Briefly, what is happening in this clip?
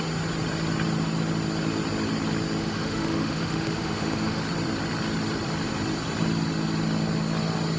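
Cessna 340's twin turbocharged six-cylinder Continental piston engines idling steadily, heard from inside the cockpit as an even drone.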